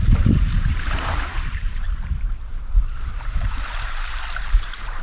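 Water sloshing and splashing, with a low rumble underneath.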